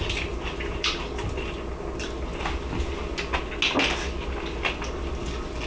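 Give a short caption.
A person biting into and chewing a crispy air-fried chicken wing and picking the meat off the bone: scattered crunches and small mouth clicks.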